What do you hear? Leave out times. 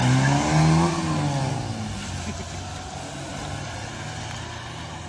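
Classic Minis' small four-cylinder engines revving up and down as the cars are driven hard around a tight arena, the engine note rising and falling over and over.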